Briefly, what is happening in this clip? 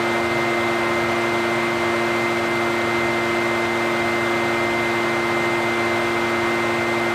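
Echo backpack blower's two-stroke engine and fan running steadily at a constant speed: an even rushing of air with a steady whine over it.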